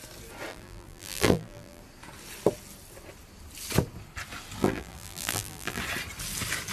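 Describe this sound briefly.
Handfuls of raw minced lamb going into a large metal bowl.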